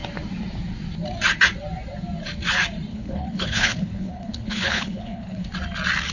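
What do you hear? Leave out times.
Knife blade scraping the ridged skin off a sponge gourd (nenua), in a series of short scraping strokes, about eight of them.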